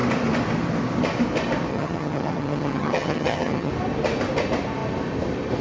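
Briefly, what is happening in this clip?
Indian Railways WAP-7 electric locomotive and its LHB passenger coaches passing at speed: a steady rumble with a run of sharp wheel clicks over the rail joints.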